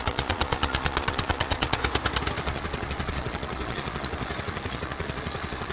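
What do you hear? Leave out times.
1950 Allgaier A22's single-cylinder diesel engine chugging with a fast, even exhaust beat while it pulls a two-furrow plough.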